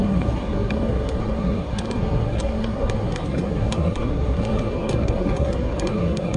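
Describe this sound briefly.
Cabin noise of an Embraer E190 taxiing, its GE CF34-10E turbofan engines running at low power: a steady rumble with a few engine tones that drift slowly in pitch.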